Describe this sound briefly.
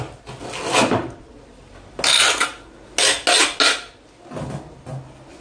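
Tile-adhesive mortar being scraped and scooped out of its container.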